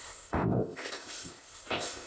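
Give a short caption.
Spoon and chopsticks knocking and scraping against bowls on a dinner table, in several separate clinks.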